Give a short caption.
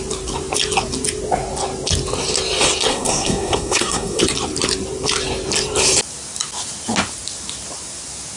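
Close-miked chewing.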